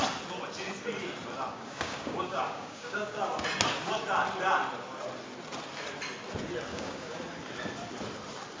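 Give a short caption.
Boxing-match ambience.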